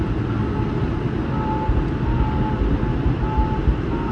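Steady rushing noise of a heavy rainstorm over flooded streets, with a low rumble on the microphone.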